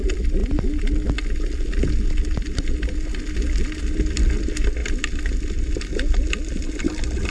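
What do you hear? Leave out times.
Underwater sound heard through a camera housing while diving: a steady, muffled low rumble of moving water, with many scattered faint clicks and crackles throughout.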